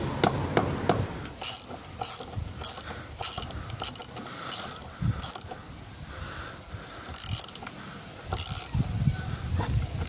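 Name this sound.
hammer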